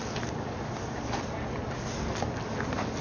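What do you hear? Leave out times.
Footsteps of a person and a dog walking on wood-chip mulch, light irregular crunches over steady outdoor background noise.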